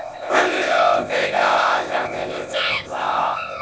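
A large group of men chanting and shouting together, the chant breaking in loudly about half a second in, with a high sliding whoop from one voice near the end.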